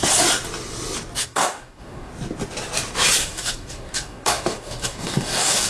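Cardboard scraping and rustling as a boxed set is worked loose from inside a corrugated shipping carton, with a few sharp knocks of card against card.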